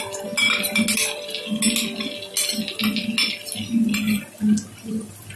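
A steel spoon clinking and scraping against a small steel bowl and the rim of the wok in a run of quick, irregular clinks as ghee is spooned out into the pan. The clinks thin out near the end.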